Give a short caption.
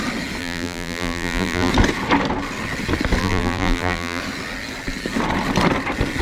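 Mountain bike rolling fast down a dirt singletrack.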